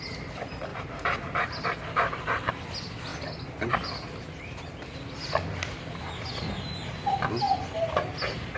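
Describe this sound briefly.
Dog panting in runs of short, quick breaths.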